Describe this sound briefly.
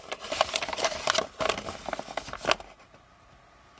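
Crisp paper rustling and crackling as a folded paper instruction sheet is turned over and unfolded in the hands.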